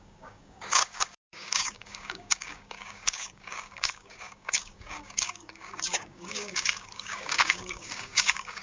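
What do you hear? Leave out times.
A person chewing crunchy fried pork and fresh mint leaves.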